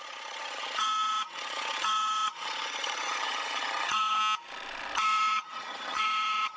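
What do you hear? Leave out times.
Notifier 34-24 mechanical fire alarm horn sounding an irregular, jumbled pattern of short and longer blasts, broken by stretches of rougher unpitched buzzing. It is being pulsed by three coded pull stations at once, so their codes overlap and no single code can be read, sounding totally random.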